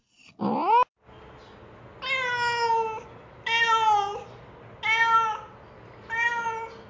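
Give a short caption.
Domestic cat meowing.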